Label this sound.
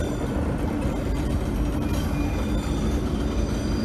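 freight train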